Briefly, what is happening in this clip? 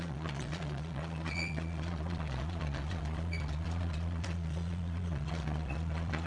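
Komatsu PC80MR-3 midi excavator's diesel engine running at a steady speed while the machine travels and slews. Occasional short high squeaks come through over the engine.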